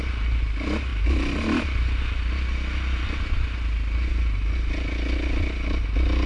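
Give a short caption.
Enduro dirt bike engine running under way on a trail, its pitch rising and falling again and again as the throttle is worked, with clatter from the bike over the rough ground.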